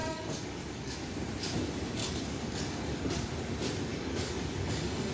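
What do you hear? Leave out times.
Passenger coaches of an Indian Railways express rolling past with a steady rumble of wheels on rail.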